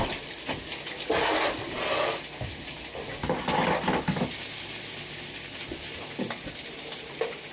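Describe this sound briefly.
Sausages sizzling in a frying pan on an electric stove, a steady hiss.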